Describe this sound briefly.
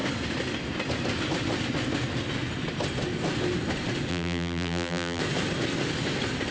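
Double-stack intermodal well cars of a freight train rolling past, loud and steady, their wheels clattering and pounding as they cross the railroad diamond in a dense, unbroken stream of knocks.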